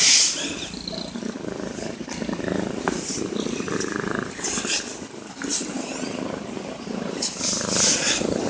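Domestic grey cat purring softly and continuously while being stroked, with a few brief rustles of a hand rubbing its fur.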